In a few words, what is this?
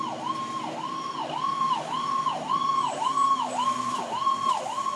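siren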